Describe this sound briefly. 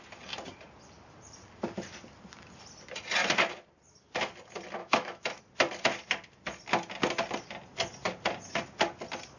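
Sharp clicks and knocks of pliers and a fresh brass casting being knocked free of the moulding sand against a metal tray.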